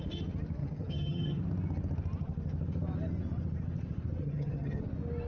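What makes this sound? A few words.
engine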